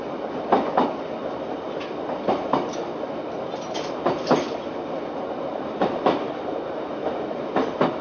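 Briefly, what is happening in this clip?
Class 156 diesel multiple unit heard from inside the carriage while running.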